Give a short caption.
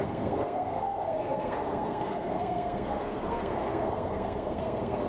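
Steel mine-train roller coaster running along its track, a loud steady rumble with a wavering squeal from the wheels.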